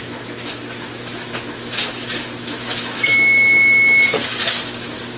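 An electric oven's control panel beeps once, a single steady high tone about a second long, with a few light clicks and knocks of handling at the stove around it.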